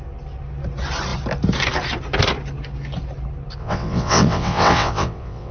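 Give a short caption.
Paper being handled and rustled in short bursts, with a few sharp clicks.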